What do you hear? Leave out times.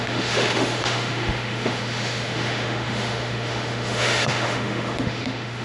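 A motorcycle windscreen being worked loose from its fairing by hand.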